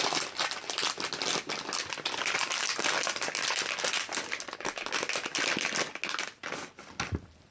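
A plastic candy bag crinkling and crackling as a hand rummages in it. The crinkling thins out to a few last crackles after about seven seconds.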